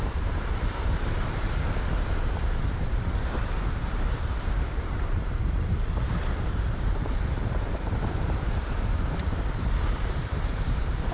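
Wind buffeting the microphone with a steady low rumble, over the wash of small waves breaking on the shore.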